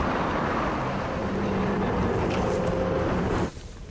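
Steady outdoor street noise with a rumble of traffic, cutting off suddenly near the end.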